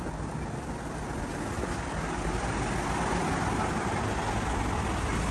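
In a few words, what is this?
traffic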